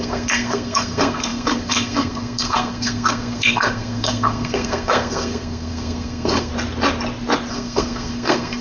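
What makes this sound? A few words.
chewing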